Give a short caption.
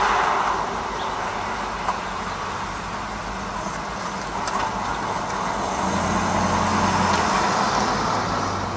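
Road traffic.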